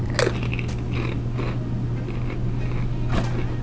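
A Pringles potato chip bitten with a sharp crunch about half a second in, then chewed with several more crunches at close range. A steady low hum runs underneath.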